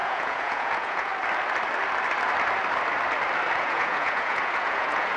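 Large crowd applauding steadily, greeting the end of a speech.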